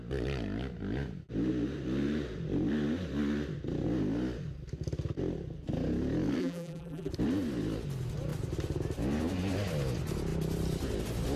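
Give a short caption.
Motorcycle engine revving, its pitch rising and falling again and again.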